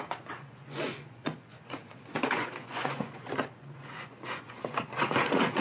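Cardboard shipping case and carded plastic blister packs rustling and knocking as die-cast toy cars are pulled out of the box. A run of short scrapes and rattles, loudest near the end.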